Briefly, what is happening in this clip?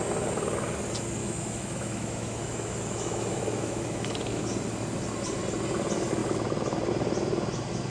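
Outdoor ambience.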